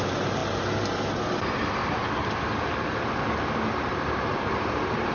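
Steady, loud running of heavy vehicle engines, with no breaks. The sound changes abruptly about one and a half seconds in, at an edit.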